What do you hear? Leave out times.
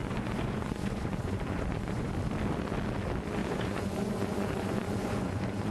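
Multirotor drone's motors and propellers humming steadily, with wind rumbling on the microphone.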